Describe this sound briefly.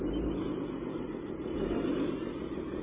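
Radio-controlled model wheel loader running as it drives and pushes dirt.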